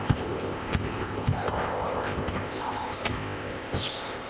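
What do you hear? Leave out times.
Basketball bouncing on an indoor court during play, with players' short indistinct shouts and calls throughout, in a large hall.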